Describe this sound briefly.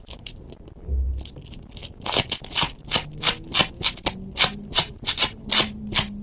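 Hook side of a velcro strip brushed repeatedly across the brushed-wool fur of a crocheted amigurumi dog, raising the fibres upward.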